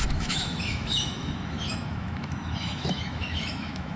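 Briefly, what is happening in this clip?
A few sharp little clicks as blade fuses are pulled out of a Kawasaki KLR 650's plastic fuse box to check them for a blown one.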